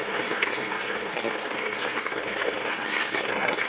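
Tomato-and-pepper sauce sizzling and bubbling in a pot while it is stirred: a steady hiss with scattered small crackles.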